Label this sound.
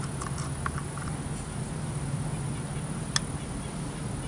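ambient noise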